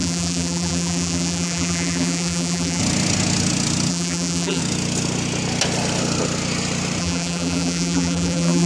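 A Saturn Ion's four-cylinder engine idling steadily, heard from inside the cabin, then revved briefly near the end to about 1,900 rpm. There is a single sharp click about five and a half seconds in.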